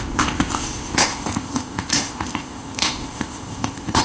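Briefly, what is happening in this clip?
Sharp clicks and pops of stretchy glitter slime squeezed and pressed between the hands.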